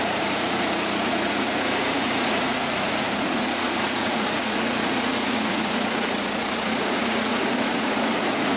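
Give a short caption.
Reciprocating saw running steadily as its blade cuts down through the screen panel of a flat-screen LED TV.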